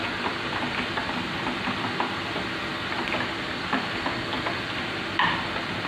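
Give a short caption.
Wooden spoon stirring a milk béchamel in a small enamel saucepan on a gas stove, with light scraping and small taps against the pan, over a steady frying sizzle.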